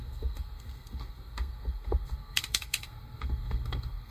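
Acrylic paint marker nib pressed down repeatedly on a surface to get the paint flowing, giving irregular small clicks. A quick run of about five louder clicks comes about two and a half seconds in.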